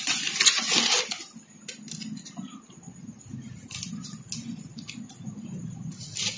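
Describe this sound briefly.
Paper rustling and tearing as small torn pieces of paper are handled and pressed down by fingers onto a glued sheet.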